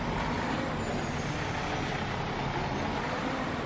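A heavy vehicle's diesel engine running steadily: a low drone under a steady rush of noise.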